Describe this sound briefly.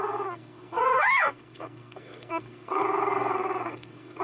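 Newborn miniature dachshund puppy giving its first attempts at barking.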